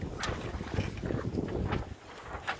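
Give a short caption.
Wind rumbling on the microphone over the wash of choppy water along the hull of a sailboat under way.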